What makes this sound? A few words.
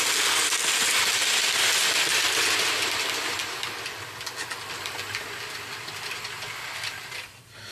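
model train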